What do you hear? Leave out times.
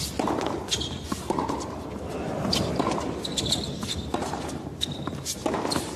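A tennis rally on an indoor hard court.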